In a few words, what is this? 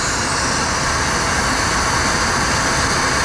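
torch flame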